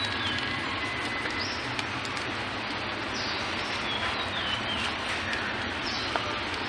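Outdoor ambience: a steady background noise with birds calling now and then, short high chirps and falling whistles, and one sharp tick about six seconds in.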